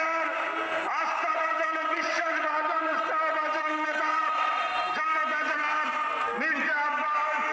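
A man's voice speaking continuously through a public-address loudspeaker, with long held, drawn-out tones.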